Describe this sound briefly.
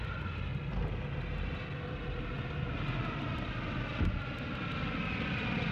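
Propeller airliner's piston engines droning through a landing approach and touchdown.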